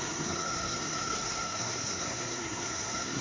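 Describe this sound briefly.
Electric potter's wheel running at a steady speed with a constant whine, while a trimming tool scrapes the clay foot of the turning pot. A few light knocks come through.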